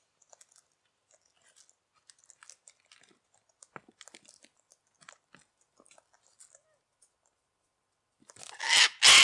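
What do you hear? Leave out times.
Sulphur-crested cockatoos cracking seed in their beaks, a faint scatter of small crunching clicks.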